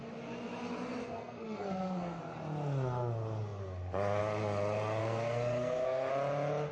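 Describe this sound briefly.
A 1993 Toyota Celica's engine revving under hard driving.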